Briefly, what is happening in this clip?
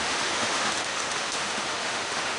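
Steady heavy rain falling into puddles on a stony path, with many close drops ticking sharply.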